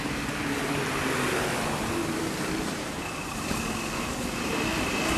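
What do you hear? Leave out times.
Cars driving past on the road one after another.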